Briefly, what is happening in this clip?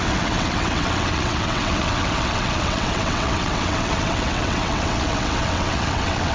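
Fiat 640 tractor's four-cylinder diesel engine running steadily under load, powering a wheat thresher through its PTO shaft, mixed with the whir of the thresher's spinning drum and pulleys.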